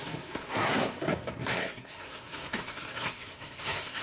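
Rustling and crinkling of plastic wrapping and a fabric tool bag as a bagged power tool is pulled out and handled, with a couple of louder rustles in the first two seconds.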